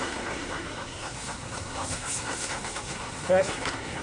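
A hunting dog panting softly and rhythmically.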